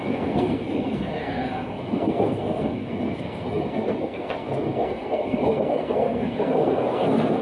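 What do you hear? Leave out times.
Train running along the track: a steady rumble of steel wheels on rails, with the clack of rail joints and scattered sharp clicks.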